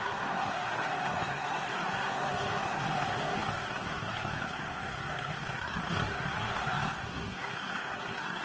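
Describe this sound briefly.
Kubota M6040SU tractor's diesel engine running under load as it pulls a mounted disc plough through stubble, growing louder over the stretch, with a wavering whine riding over the engine.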